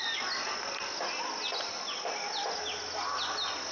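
Insects trilling steadily at a high pitch, with birds calling over it in many short, falling chirps, and a single click about a second in.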